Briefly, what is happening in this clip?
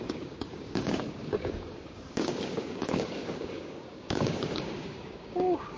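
Fireworks display: aerial shells bursting in repeated sharp bangs at irregular intervals, often several in quick succession, with echoing rumble between them.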